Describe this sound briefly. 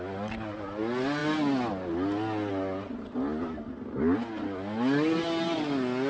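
Dirt bike engine revving up and down again and again as the rider works the throttle through deep muddy ruts.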